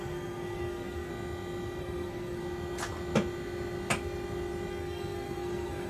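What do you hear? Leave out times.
Steady hum of an electric locomotive's equipment heard inside its cab, with a few short sharp clicks.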